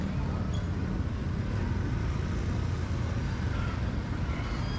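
Street traffic noise: a steady low rumble of vehicles running past.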